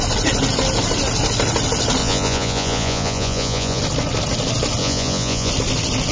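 Ice-shaving machine running, its blade grinding a block of ice into fine shavings. A steady, rough grinding rattle.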